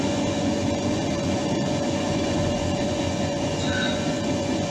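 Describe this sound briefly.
Train running along the track, heard from the front cab.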